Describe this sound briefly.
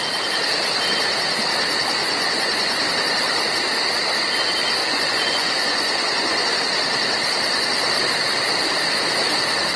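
Insect chorus of crickets chirping in a steady trill.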